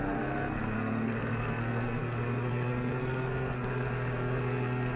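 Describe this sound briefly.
A motor vehicle's engine running while under way, its pitch climbing and dropping back again and again as it speeds up and slows.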